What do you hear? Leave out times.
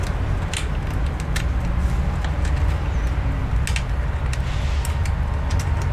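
Scattered light clicks and taps as a MacBook Pro logic board is set into its aluminium case and pressed into place, over a steady low hum.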